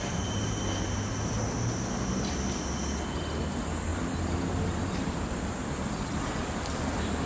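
Steady outdoor background of a low rumble with a thin, high insect-like buzz; the highest buzz stops about three seconds in.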